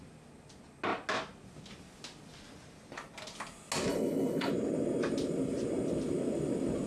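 Two knocks of the saucepan on the stove and a few light clicks. About three and a half seconds in, a gas burner lights with a sharp pop under the pan and then runs with a steady low rush.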